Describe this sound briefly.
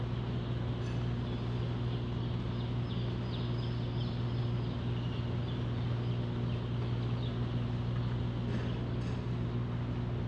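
A large flock of young pullet chicks peeping, faint against the steady hum of machinery in the rearing house.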